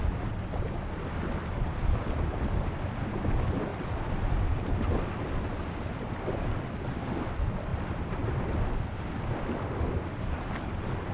Soundscapes > Nature
Ambient recording in a lake shore. Medium wind. Some seagulls and dogs might be heard.